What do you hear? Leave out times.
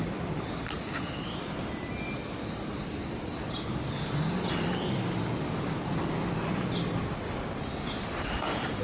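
Insect trilling steadily at one high pitch from the roadside hedges.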